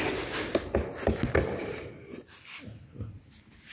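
Handling and movement noise, then a quick run of about five sharp knocks and clicks about a second in, as tools and objects are moved around on a work floor; fainter shuffling follows.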